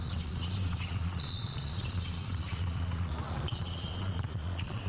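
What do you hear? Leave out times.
Several basketballs being dribbled on a hardwood gym floor, under a steady low rumble.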